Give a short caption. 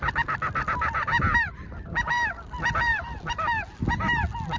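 Snow goose calling: a dense stream of rapid, high honking notes in bursts with short pauses between them.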